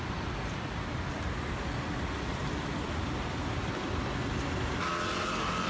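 Steady city road-traffic noise, a deep rumble of cars on the street. About five seconds in, the sound turns abruptly brighter, with pitched tones over the traffic.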